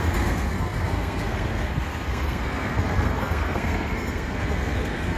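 Freight train of autorack cars rolling past, a steady rumble of the cars on the rails.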